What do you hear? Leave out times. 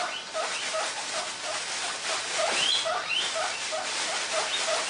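Pet squirrel eating at a plastic food tub.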